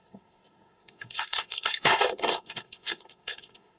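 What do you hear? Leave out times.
Trading cards being handled and shuffled.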